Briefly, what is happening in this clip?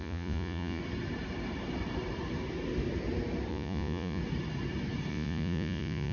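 Class 390 Pendolino electric train running along the platform: a steady rumble of wheels on the track with faint, steady high tones above it.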